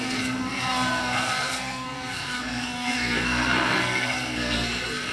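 RC helicopter flying aerobatics, its engine and rotor pitch rising and falling as it manoeuvres, with a louder, rougher stretch past the middle.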